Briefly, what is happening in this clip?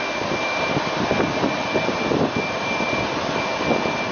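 Combilift four-way forklift running as it travels with a load of long pipes, its high-pitched warning beeper sounding over the engine.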